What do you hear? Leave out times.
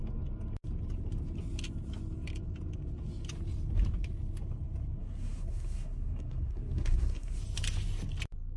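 Cab interior of a pickup truck on the move.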